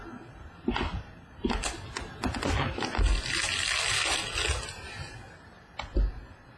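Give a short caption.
Stadium Club baseball cards handled and flipped through by hand.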